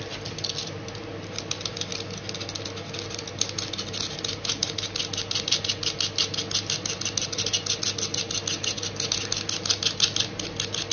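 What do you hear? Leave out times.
A soft pastel stick being scraped with a thin metal blade, giving quick repeated scratchy strokes as it is ground into powder over paper.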